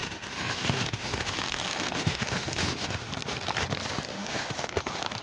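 Thin plastic bag crinkling and crackling as it is crumpled in a hand close to the microphone, a dense, continuous rustle.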